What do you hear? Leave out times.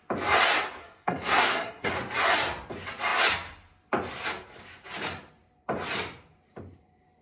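Hand plane shaving the bevel of a scarf joint on a plywood panel.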